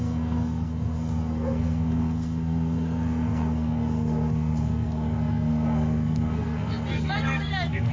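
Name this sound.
machine hum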